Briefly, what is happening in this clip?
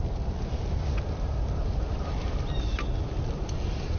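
Blue jays calling in the distance, a few short calls early on, over a low steady rumble.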